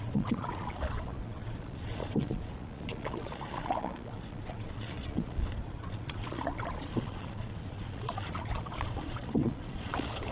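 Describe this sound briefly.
Canoe paddles dipping and pulling through calm river water, with small splashes and drips. A few short, sharp knocks stand out.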